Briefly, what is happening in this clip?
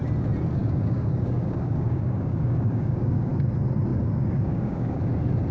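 Airliner cabin noise in flight: a steady, even rumble of engine and airflow noise heard inside the passenger cabin.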